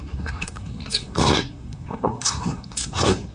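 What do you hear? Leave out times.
Close-miked chewing and mouth sounds of a person eating catfish, shrimp and rice in tamarind soup.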